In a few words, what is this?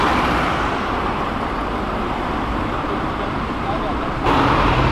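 car engine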